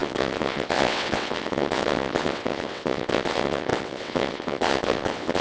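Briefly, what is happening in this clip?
Fireworks and firecrackers going off in a continuous barrage, many bangs and crackles overlapping with no break.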